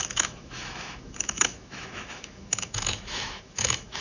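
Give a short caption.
Scissors snipping through a sheet of felt.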